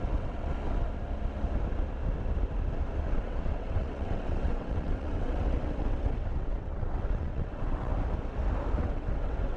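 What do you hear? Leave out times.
Triumph Tiger Explorer 1200's three-cylinder engine running at road speed under heavy wind noise on the microphone.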